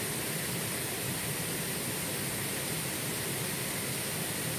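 Steady rushing of a shallow rocky forest stream running over stones.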